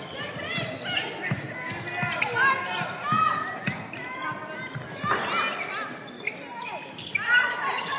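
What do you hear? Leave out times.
Netball being played on an indoor hardwood court: shoes squeaking on the floor and the ball thudding as it is passed and caught, with players' and spectators' voices echoing in the hall.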